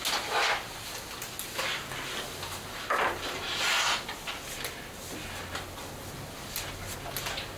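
Sheets of paper rustling as printed pages are lifted, turned and shuffled on a table, in several short rustles with the loudest about half a second in and around three to four seconds in, with small scattered clicks over a faint steady low hum.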